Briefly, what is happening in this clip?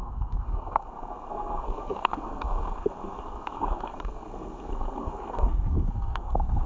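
Underwater sound heard through a camera's waterproof housing: muffled rushing and gurgling of water with surging low rumbles, and many small scattered clicks.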